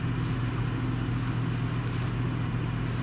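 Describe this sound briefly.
Steady low background hum, with faint soft ticks from a metal crochet hook working cotton yarn.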